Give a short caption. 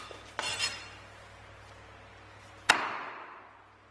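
Kitchen knife or cleaver chopping on a wooden cutting board.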